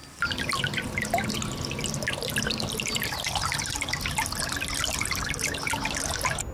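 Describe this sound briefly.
Shallow stream babbling and trickling over stones, a dense run of small splashes and drips.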